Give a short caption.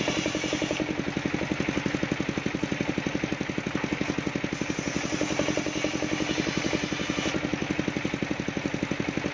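Table-mounted circular saw ripping waru wood boards, its drive engine running steadily. The cutting sound shifts several times as boards go through the blade.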